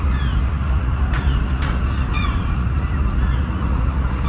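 Gulls calling: a scattered series of short cries, each sliding downward in pitch, over a steady low background rumble.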